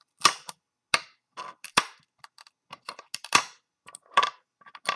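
3D-printed PLA bar clamps clicking and snapping as they are pried off a blue-taped print bed and knocked together in the hand: a quick, irregular string of sharp clicks.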